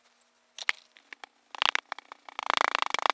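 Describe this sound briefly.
Moulding sand being packed by hand into a wooden foundry flask and struck off flat, making scattered soft scrapes and rustles.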